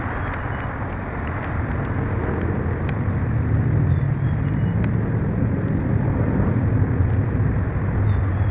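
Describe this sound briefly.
Steady outdoor hiss from an open-air microphone.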